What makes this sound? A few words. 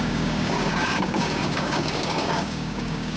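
tractor engine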